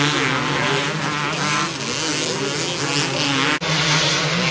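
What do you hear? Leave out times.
Several motocross dirt bikes racing around a dirt track, their engines revving up and falling off again and again as riders accelerate, shift and jump, with several bikes heard at once.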